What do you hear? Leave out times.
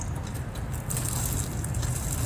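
Fingers picking apart a grilled milkfish, pulling at the charred skin and flesh.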